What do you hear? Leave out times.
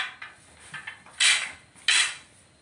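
Wooden fencing sticks clacking together as two fencers trade strikes and parries: a series of sharp, irregular cracks, about five loud ones with a few lighter taps between.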